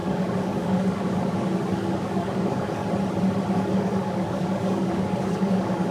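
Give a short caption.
Steady drone of running diesel generator machinery in an engine room.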